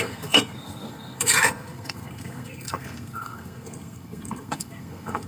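A spatula clinks sharply twice against a wok, followed by a short scrape and quiet stirring with small ticks through the watery bean-and-potato curry.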